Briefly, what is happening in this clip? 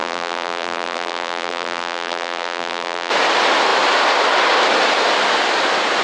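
Waves breaking onto a beach.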